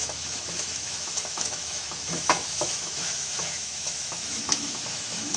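Spatula stirring and scraping a thick apple-and-milk mixture in a nonstick frying pan, with irregular soft scrapes and taps against the pan, as the milk is cooked down until dry.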